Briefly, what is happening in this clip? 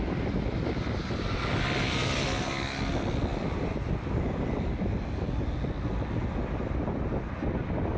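Steady engine and road noise from inside a moving vehicle in traffic.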